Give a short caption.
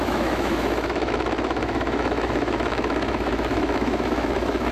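Steady, unbroken engine or rotor noise with a low rumble, like an aircraft running.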